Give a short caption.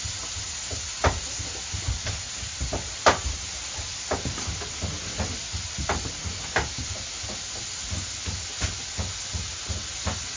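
Food sizzling steadily in a frying pan.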